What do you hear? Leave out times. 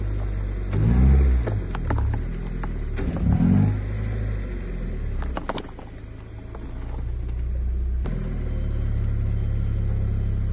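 Car engine idling with a steady low hum.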